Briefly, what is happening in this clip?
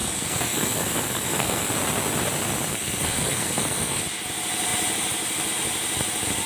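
A stationary engine runs steadily, driving a vertical band saw as it cuts balsa logs into boards. The machinery drone is constant, with its tone shifting slightly a few times.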